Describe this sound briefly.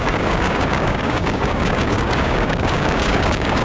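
Loud, steady rush of wind across the microphone from a moving passenger train, over the train's running rumble.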